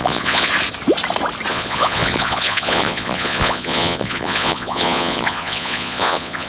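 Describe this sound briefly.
Pigs slurping and sucking liquid slop from a feeding trough: a busy, wet run of slurps, smacks and short squeaky sounds.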